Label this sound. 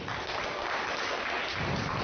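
applause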